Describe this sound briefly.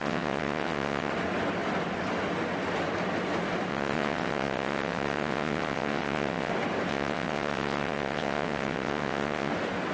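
Heavy rain pouring steadily, heard from inside a bus shelter: a dense, even hiss of rain with no let-up.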